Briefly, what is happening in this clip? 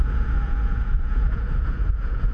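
Steady wind buffeting a helmet-mounted camera's microphone during a downhill ski run, with the steady hiss of skis sliding on packed, groomed snow.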